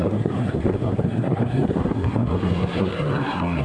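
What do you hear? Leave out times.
Sport motorcycle riding along a road: a steady, loud rumble of engine and road noise with wind buffeting the helmet-mounted microphone.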